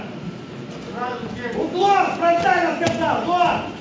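A man's voice speaking or calling out over the hall noise of a boxing arena, with a single sharp knock about three seconds in.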